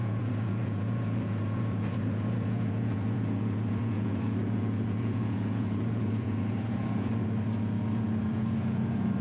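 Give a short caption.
Volvo Penta D6 six-cylinder diesel stern drive engine running steadily under way, heard from the helm inside the boat's wheelhouse as an even low drone.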